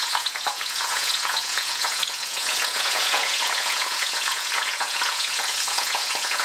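Battered lobster tail shallow-frying in hot oil in a wok: a steady, loud sizzle with constant small crackling pops as it is turned with metal tongs.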